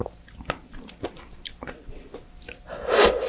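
Someone eating fresh strawberries with whipped cream: soft, wet chewing clicks and mouth smacks, with one louder noisy sound lasting about half a second about three seconds in.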